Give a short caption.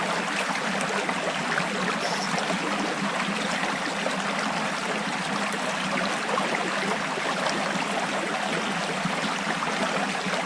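Small stream running over stones and gravel, a steady babble.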